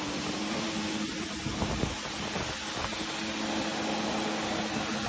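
Jet ski engine running steadily at speed while towing a tube, over the rush of churning wake water and wind buffeting the microphone.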